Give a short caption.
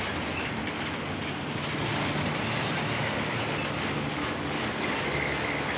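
Double-stack intermodal well cars rolling past: a steady rumble of steel wheels on rail with light clicks over the rail joints.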